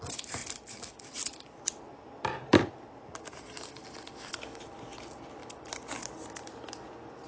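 Scissors snipping open a foil trading-card booster pack, the wrapper crinkling and tearing, with a sharp click about two and a half seconds in. After that come quieter rustles and small clicks as the cards are slid out of the pack.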